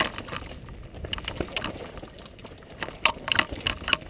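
Downhill mountain bike rattling and clattering as it rides over rocks and dirt, with sharp knocks in clusters, the loudest about three to four seconds in, over a steady wind rumble on the helmet camera's microphone.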